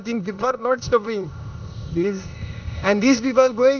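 Voices talking loudly, with a steady vehicle engine hum heard underneath in a pause around the middle.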